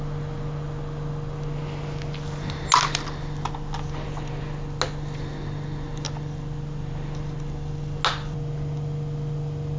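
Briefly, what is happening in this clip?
Sharp clicks from a micropipette being handled: three of them.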